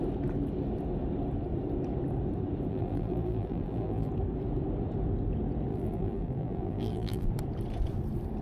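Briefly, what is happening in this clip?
Steady low outdoor rumble by the riverbank.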